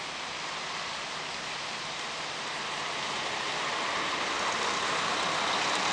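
Diesel highway coach pulling away and turning close past, its engine and tyre noise growing louder over a steady hiss as it nears.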